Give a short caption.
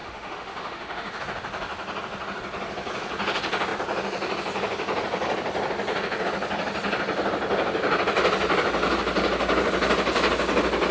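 A steam-hauled train passing by.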